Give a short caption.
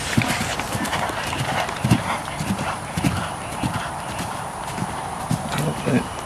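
A horse's hoofbeats on grass turf as it canters past, a run of dull thuds.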